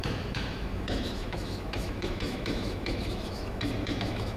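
Chalk writing on a chalkboard: a string of irregular light taps and clicks as the letters are formed, about a dozen in all.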